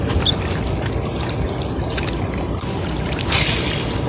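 Small waves lapping and trickling against the shoreline rocks, with one sharp click a little under three seconds in and a brief louder wash of water shortly after.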